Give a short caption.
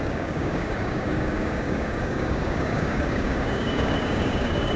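Motorcycle riding through traffic: steady engine, road and wind noise on the helmet microphone, with two vehicle horn honks.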